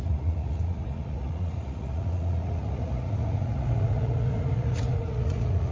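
Pickup truck in four-wheel-drive low range driving up a dirt hill, heard inside the cab: a steady low engine and drivetrain rumble. A faint whine rises in the middle, and a few light ticks come about five seconds in.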